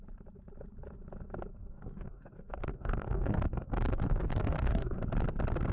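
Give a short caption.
Bicycle ride on a rough, muddy trail heard from a handlebar-mounted camera.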